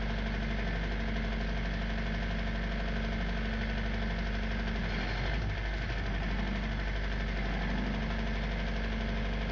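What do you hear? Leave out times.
Wood-Mizer bandsaw mill's engine running steadily under the hydraulic log loader as the loader arms lift a log onto the bed.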